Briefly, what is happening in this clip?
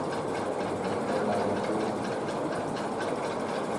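Steady mechanical whirr, even in level, with no speech over it.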